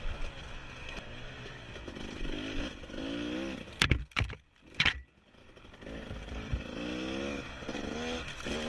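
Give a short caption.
Off-road dirt bike engine heard from the rider's helmet camera, revving up and falling back again and again as the rider works the throttle and gears along a trail.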